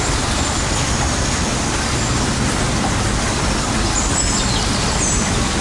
Sirens in the background.
SD-702, Me-64, NOS
Uccle, Belgium, 10 January 2012